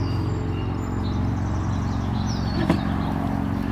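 Steady low hum, with a bird calling twice, a short falling whistle each time, and one sharp click about three seconds in.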